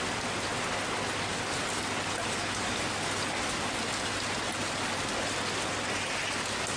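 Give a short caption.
Heavy rain falling steadily: a dense, even hiss with many individual drops tapping through it.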